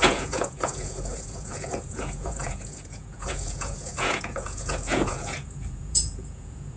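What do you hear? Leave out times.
Light, irregular clicks and scrapes from a red plastic hand-cranked meat chopper being handled.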